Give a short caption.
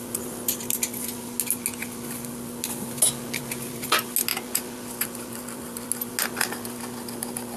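Scattered small metallic clicks and clinks of an Allen key working socket-head cap screws out of an aluminium pneumatic fixture, with the loosened screws and metal parts being set down. A faint steady hum runs underneath.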